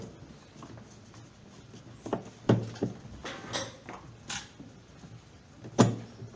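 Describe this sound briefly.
Irregular knocks, clicks and scrapes of a hand tool against the plastic pulsator and metal hub inside a top-load washing machine drum as the pulsator is worked loose and lifted off.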